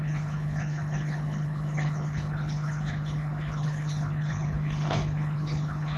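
A steady low electrical hum, with faint scattered ticks and one small click about four and a half seconds in.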